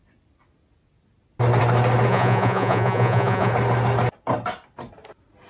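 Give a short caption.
Electric sewing machine stitching fabric, running in two bursts.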